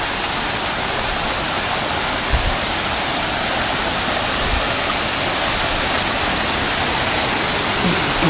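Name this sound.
stream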